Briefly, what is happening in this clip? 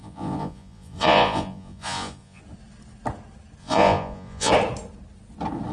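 A kitchen knife chopping Roma tomatoes on a cutting board.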